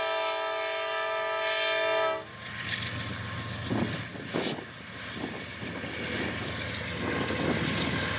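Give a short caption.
Norfolk Southern diesel locomotives sounding a multi-chime air horn while approaching a grade crossing.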